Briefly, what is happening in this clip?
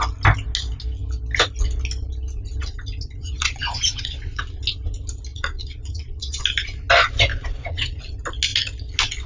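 Hands handling thin plastic wrap and a small plastic bag of screws: irregular crinkling and sharp clicks, a few louder snaps, over a steady low hum.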